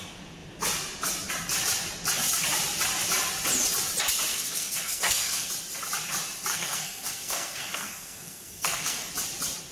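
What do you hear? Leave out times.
Wooden pallet nailing machine at work: many sharp knocks from its pneumatic nailing heads and from wooden boards being dropped into the jig, with bursts of air hiss.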